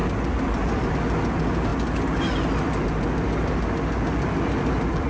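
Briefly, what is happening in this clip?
Steady, loud cabin noise inside an Airbus A320neo in flight: the jet engines and rushing air, heard from a window seat beside the engine.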